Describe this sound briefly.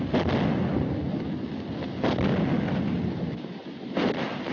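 Artillery shells exploding in a heavy barrage: about five sudden blasts over a continuous low rumble, on an old film soundtrack.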